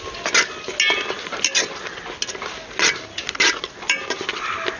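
Metal ladle stirring and mashing cooked gongura leaves in a cooking pot, clinking and scraping against the pot's sides in short sharp knocks roughly every half second to second.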